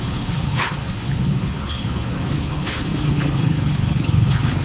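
A motor vehicle engine running steadily in the background, a low droning rumble, with two light clicks about a second and three seconds in.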